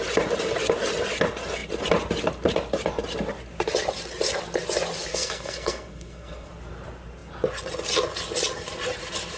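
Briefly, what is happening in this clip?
A spoon stirring cake batter by hand in a stainless steel mixing bowl.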